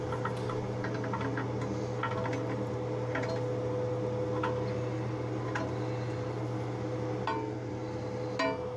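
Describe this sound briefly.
Scattered light metal clicks and clinks from hand tools, a screwdriver and channel-lock pliers, working toilet tank bolts. They fall at irregular intervals over a steady low hum.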